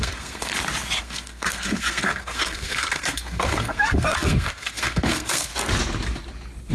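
Rustling and knocking from a phone being handled and carried, with a person's voice in between but no clear words.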